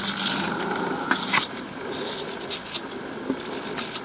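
Grooming scissors snipping the hair along the edge of a miniature schnauzer's ear: a handful of quiet, short snips at irregular intervals.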